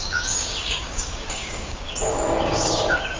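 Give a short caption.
Several birds chirping, trilling and singing in quick, overlapping phrases.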